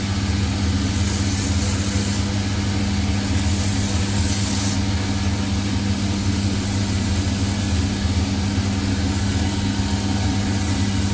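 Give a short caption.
Shoe finishing machine running with a steady motor hum, its sanding wheel working the edge of a boot's Dainite rubber sole and heel. Several spells of harsher scuffing come and go.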